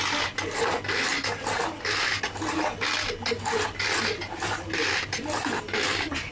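Pull-cord manual food chopper worked over and over, a short rasping whirr about twice a second as its blades spin to chop crab sticks and egg.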